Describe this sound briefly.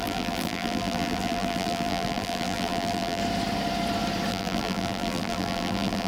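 Sailing yacht's auxiliary engine running steadily under way, a constant drone with a steady higher whine over it.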